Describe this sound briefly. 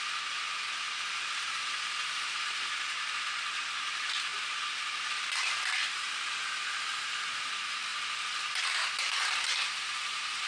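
Battery-powered Plarail toy trains whirring steadily along plastic track, with loud plastic clattering as trains tumble off and crash into a pile.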